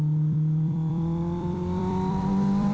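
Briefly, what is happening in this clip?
Honda CBR650F inline-four engine pulling uphill through corners, its revs rising and falling with the throttle.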